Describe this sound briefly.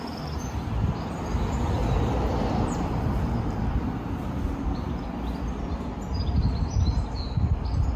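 Outdoor ambience.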